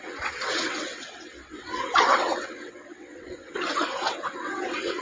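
Water sloshing and splashing around a person's legs as they wade through a shallow canal, coming in uneven surges, the loudest about two seconds in.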